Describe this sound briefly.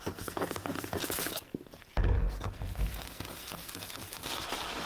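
Stiff brush scrubbing a leather work boot in a foamy lather of cleaner.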